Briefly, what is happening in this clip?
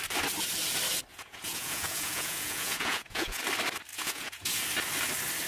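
Plastic bag and butcher-paper wrapping crinkling as they are handled, with a kitchen tap running into the bag.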